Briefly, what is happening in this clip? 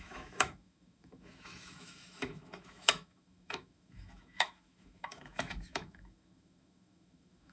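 Lee-Enfield No.4 Mk1 rifle being handled: a dozen or so sharp clicks and knocks at uneven spacing.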